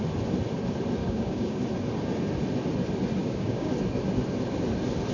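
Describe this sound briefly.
LHB passenger coach running on the track.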